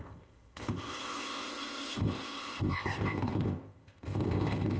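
Cordless drill driving screws through the top window trim into the wall sheathing. It makes two runs: a long motor whine of about three seconds that drops in pitch near its end as the screw pulls in, then a short burst of under a second.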